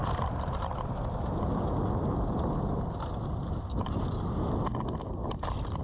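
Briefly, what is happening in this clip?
Mountain bike being ridden along a dirt trail: a steady rush of tyre and wind noise, with scattered sharp rattles and knocks from the bike over bumps.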